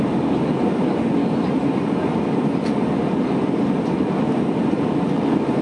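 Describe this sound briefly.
Steady engine and airflow noise inside the cabin of an Airbus A320 in flight.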